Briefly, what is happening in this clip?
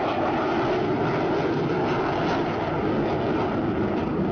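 Fighter jet flying past, its jet engines making a loud, steady noise that holds evenly without a break.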